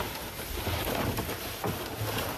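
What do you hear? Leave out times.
Footsteps crunching and shuffling through dry fallen leaves.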